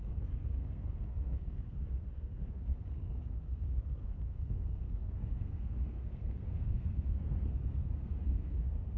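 Wind buffeting the onboard camera's microphone of a Multiplex Easy Star RC plane in flight, a steady low rumble, with a faint high whine from the plane's electric pusher motor.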